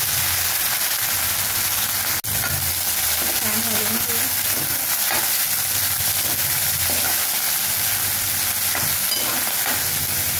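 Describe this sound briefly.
Chopped pokala greens sizzling in hot oil in a metal kadhai, a steady loud hiss, with a steel ladle stirring them and clinking against the pan a few times.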